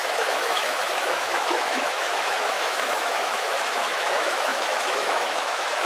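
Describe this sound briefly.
Shallow river running steadily over a pebbly bed: a continuous, even sound of flowing water.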